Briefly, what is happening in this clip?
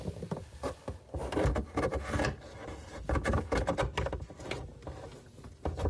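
A plastic RV water-filter canister being worked loose and unscrewed by hand.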